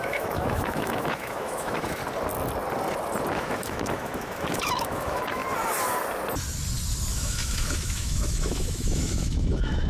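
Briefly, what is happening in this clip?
Wind buffeting the microphone.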